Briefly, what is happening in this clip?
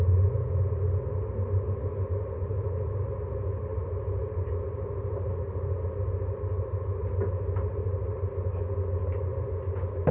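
Steady low background rumble.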